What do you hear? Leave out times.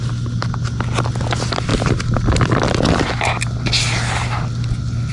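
Groundbait of rice-bran powder and corn being mixed by hand in a bowl: scattered clicks and knocks.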